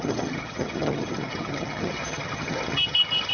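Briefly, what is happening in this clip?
A pack of motorcycles running in close behind a bullock cart at speed.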